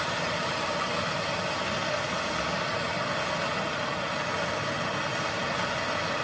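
MAP gas torch burning with a steady, even hiss.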